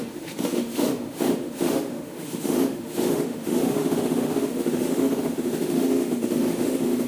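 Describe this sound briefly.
Yamaha Vega's single-cylinder four-stroke engine in a Honda Win, catching at once and running on a freshly fitted PE26 carburettor that has not been tuned.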